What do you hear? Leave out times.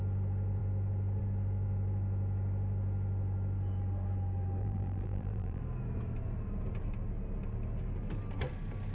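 Diesel engine of a snow-clearing vehicle running steadily.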